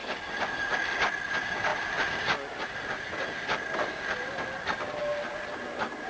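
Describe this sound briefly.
Train wheels running over rail joints, clicking at an uneven rhythm over a steady high whine.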